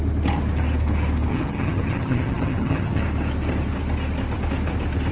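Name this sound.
engine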